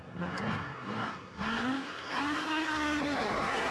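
Rally car accelerating hard up the road, its engine note rising as it revs through the gear, then a loud rush of engine and road noise as it passes close by near the end.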